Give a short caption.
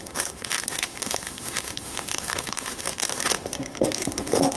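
Cardboard trading-card box being unpacked by hand: lids lifted off, inner cardboard boxes and their contents handled, and plastic packaging crinkling, in irregular rustles, scrapes and light knocks.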